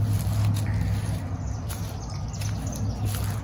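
A steady low hum, with faint outdoor background noise around it.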